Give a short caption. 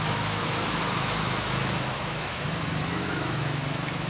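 Steady low hum of a motor vehicle engine running.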